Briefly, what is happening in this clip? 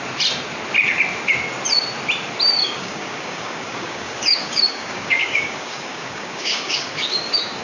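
A caged cucak ijo (greater green leafbird) singing: quick chirps and whistled notes, some sliding up or down, run together in short phrases with brief pauses between them.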